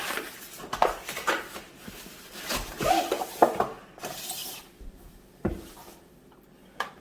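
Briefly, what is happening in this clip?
Hands opening a cardboard product box and sliding a zippered camera carrying case out of it: intermittent rustling and scraping of packaging, with a few sharp clicks and knocks.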